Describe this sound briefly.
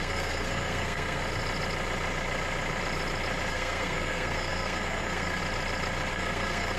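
A vehicle engine idling steadily.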